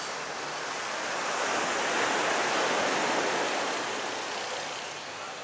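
Surf breaking and washing up the beach: a rush of noise that swells to a peak about two to three seconds in, then fades away.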